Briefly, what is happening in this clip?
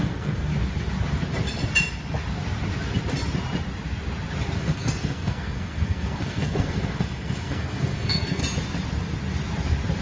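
Freight train's covered hopper cars rolling past on steel wheels: a steady low rumble.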